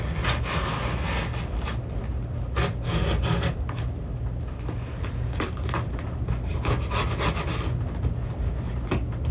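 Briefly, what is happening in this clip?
Knife cutting the packing tape on a cardboard box, with cardboard scraping and rubbing under the hands in irregular strokes and a few small knocks.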